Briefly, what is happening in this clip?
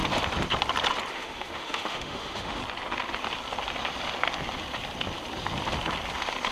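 Mountain bike descending a rocky dirt trail at speed: tyres crunching and skittering over loose stones, with a constant clatter of small knocks and rattles from the bike.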